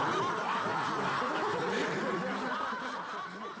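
Sitcom laugh track: a crowd of many voices laughing together. It starts abruptly, holds, then fades away toward the end.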